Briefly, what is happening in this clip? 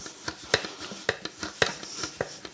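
Last screw being tightened by hand with a screwdriver into the plastic housing of a homemade blender.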